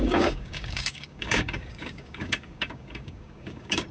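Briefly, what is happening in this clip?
Keys jangling and clicking at a van's ignition as the key is handled.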